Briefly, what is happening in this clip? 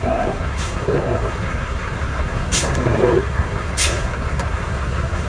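Heavy diesel truck engine running.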